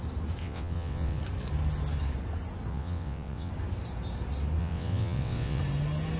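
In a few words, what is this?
bird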